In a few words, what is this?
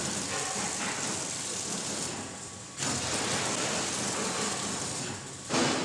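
packing machine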